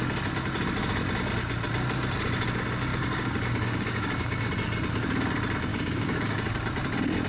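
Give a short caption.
Dirt bike engine running steadily at low speed, heard from the bike itself.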